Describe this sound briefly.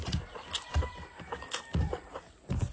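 A person eating with his hands close to the microphone: irregular chewing, crunching and wet lip smacks as he eats mutton curry with rice and raw green stalks. One sharp knock.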